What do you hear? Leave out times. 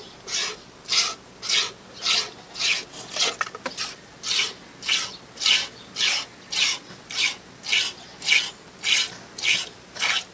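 A goat being milked by hand.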